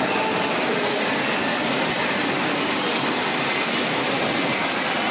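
Steady factory-floor background noise: an even hiss with a few faint passing tones and no single sound standing out.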